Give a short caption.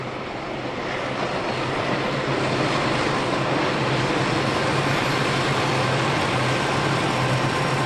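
Two NSW 44 class Alco diesel-electric locomotives hauling a passenger train past, their engines giving a steady low drone over the rumble of the train.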